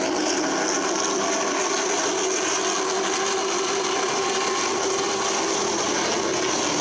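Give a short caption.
A field of short-track stock cars racing around a paved oval, their engines running hard under load, with the engine note rising and falling in slow waves as the cars go down the straights and through the turns.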